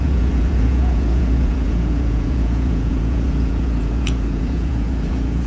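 Steady low engine rumble, with one sharp click about four seconds in.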